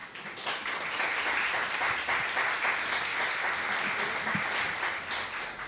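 Audience applause from a hall full of people, rising about half a second in, holding steady, then dying away near the end.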